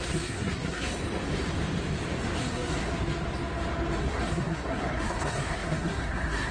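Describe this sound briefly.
Loaded coal train's freight cars rolling steadily past, steel wheels clicking over the rail joints over a continuous low rumble.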